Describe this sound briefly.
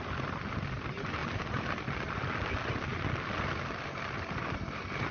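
Steady wind noise on the microphone of a sport motorcycle riding at about 40 km/h, with the bike's engine running underneath.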